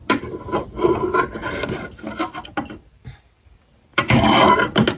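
Handling noise from wooden-handled metal bottle openers being moved about on a countertop: light scrapes and small clicks, then a louder rubbing scrape with a few clicks lasting about a second, starting about four seconds in.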